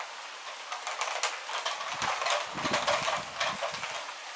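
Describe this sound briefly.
Rain falling steadily, a continuous hiss with crackling drops.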